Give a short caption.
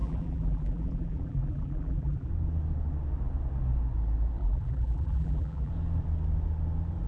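A car's engine and road noise while driving, the low engine note slowly rising and falling in pitch as the car speeds up and eases off.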